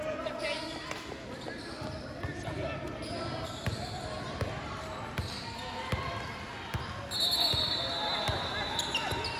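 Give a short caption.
Basketball bouncing on a hard court amid indistinct voices of players and spectators, echoing in a large hall.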